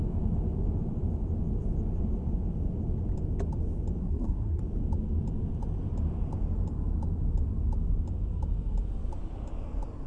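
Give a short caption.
Car driving on a road.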